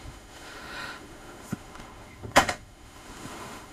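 Wooden sliding closet door being handled and slid along its track: a soft rubbing slide, a small click, then one sharp wooden clack about two and a half seconds in.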